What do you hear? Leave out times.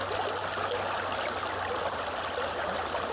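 Shallow mountain river running and burbling over stones and gravel, a steady rush of water.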